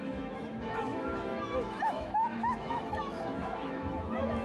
Christuskirche, Hamm, Germany - Yes Afrika Festival bells...
… a further mix of bells and Festival sounds…. … it’s the Yes Afrika Festival 2014…